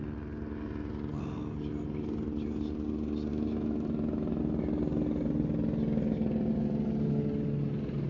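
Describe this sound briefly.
Low-flying aircraft passing over.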